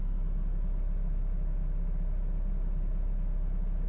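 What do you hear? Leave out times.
Deere 60G mini excavator's diesel engine running at a steady idle, a deep even drone heard from inside the cab.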